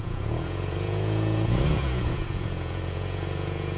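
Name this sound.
bus engine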